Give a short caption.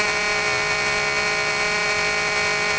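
Buzzy electrical static: a loud, steady buzz of many stacked tones over a hiss, starting abruptly and holding unchanged.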